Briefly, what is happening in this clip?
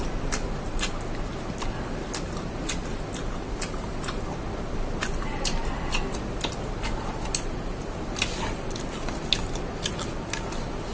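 Close-up mouth sounds of someone chewing a mozzarella corn dog: scattered, irregular wet clicks and smacks.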